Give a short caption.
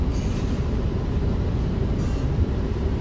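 City bus riding along, heard from inside the cabin: a steady low rumble of engine and road noise with a few brief rattles and clicks.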